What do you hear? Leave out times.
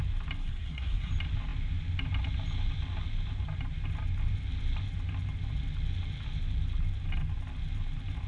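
Wind rushing and buffeting over the microphone of a camera mounted on a hang glider's wing in flight: a steady low rumble with a crackly rush on top.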